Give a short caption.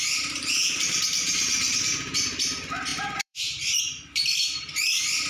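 A flock of small caged birds chirping and chattering, high-pitched and busy, with many calls overlapping.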